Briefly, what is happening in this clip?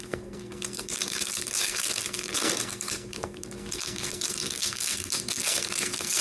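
Foil wrappers of 2022 Topps Pro Debut baseball card packs crinkling and tearing as the packs are opened by hand. The crackle comes in repeated spells with brief pauses between them, over a faint steady hum.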